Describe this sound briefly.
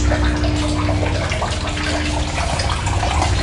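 Water running steadily, with a low steady hum underneath.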